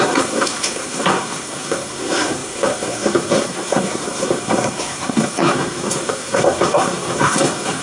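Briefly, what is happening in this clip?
Hand work on a car engine: scattered light clicks, taps and rubbing of parts and connectors being handled, with several sharper clicks spread through.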